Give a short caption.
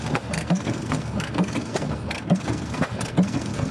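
1912 Reid 15 HP two-stroke oilfield gas engine running smoothly, beating in a steady, even rhythm.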